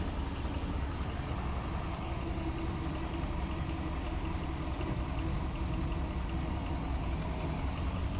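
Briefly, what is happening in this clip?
One of a boat's twin inboard engines running at a steady idle.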